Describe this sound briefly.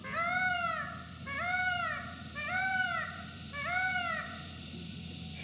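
A peacock calling loudly: one long call.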